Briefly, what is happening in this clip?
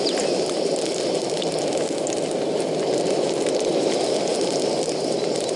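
Square sausage slices sizzling and crackling in a frying pan over a canister gas stove, with the burner's steady rushing beneath.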